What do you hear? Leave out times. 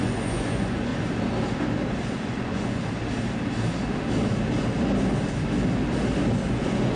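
Running noise inside a JR 817 series 3000 electric multiple unit at speed: steady rumble of wheels on rail.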